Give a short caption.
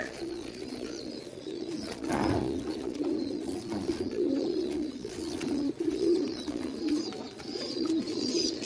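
A flock of domestic fancy pigeons cooing continuously, many overlapping coos forming a steady, wavering murmur.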